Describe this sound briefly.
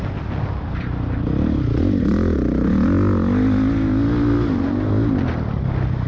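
Dirt bike engine revving up and backing off over and over while ridden hard, its pitch rising and falling.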